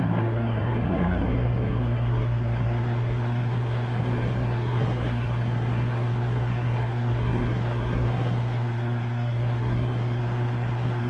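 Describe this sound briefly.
Peterbilt semi truck's diesel engine running as the truck pulls slowly through the yard with an empty flatbed.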